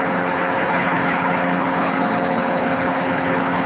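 Steady background hum and hiss that holds level throughout, with several constant tones under it and a few faint ticks.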